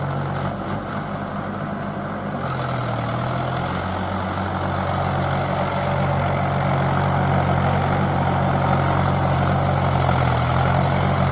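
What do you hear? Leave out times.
Mahindra 475 DI tractor's diesel engine running under load, its engine speed dipping and rising as it pushes through deep mud on steel cage wheels. In the later part, splashing and churning of water and mud grow louder over the engine.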